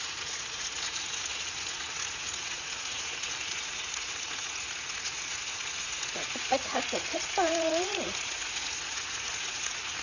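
Shrimp, fish, vegetables and glass noodles sizzling steadily in a frying pan as they stir-fry.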